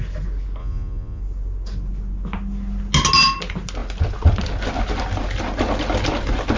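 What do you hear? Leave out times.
Wire whisk beating a thick cornmeal batter in a bowl: a continuous wet stirring with small clinks of the whisk against the bowl.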